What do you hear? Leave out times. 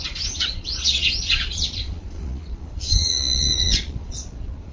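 Small wild songbirds at a feeder calling.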